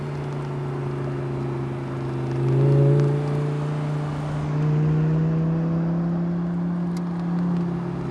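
Audi R8 Spyder's V10 engine running steadily as the car drives along, its note swelling louder twice, about two and a half seconds in and again near the end.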